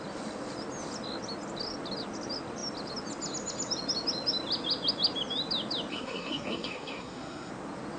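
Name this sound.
songbird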